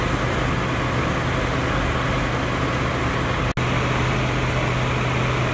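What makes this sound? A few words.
engine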